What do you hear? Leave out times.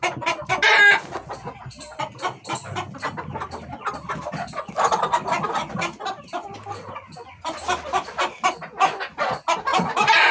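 A flock of chickens clucking continuously, many short clucks overlapping in quick succession.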